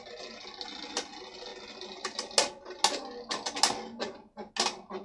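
Beyblade Burst tops, Garuda among them, spinning in a plastic stadium: a steady whirring, then a quick run of sharp clacks from about one and a half seconds in as the tops strike each other and the stadium walls.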